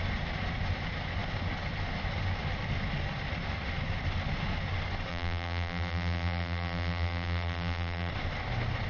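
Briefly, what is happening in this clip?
BMW E46 M3's S54 straight-six running hard under track driving, heard from inside the cabin with road and wind noise.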